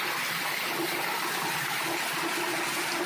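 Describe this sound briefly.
Heavy rain pouring down steadily, splashing onto a paved driveway, with water streaming off a roof edge onto the ground.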